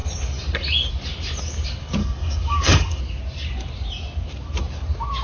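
Sparse bird chirps over a low steady hum, with one sharp click about two and a half seconds in.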